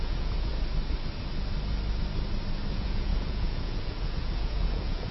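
Steady hiss with a low rumble underneath, the noise of an old camcorder recording outdoors, with a brief faint pitched sound right at the start.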